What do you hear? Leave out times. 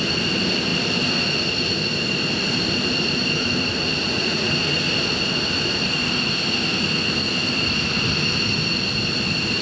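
F-15E Strike Eagle jet turbines running with a steady high-pitched whine.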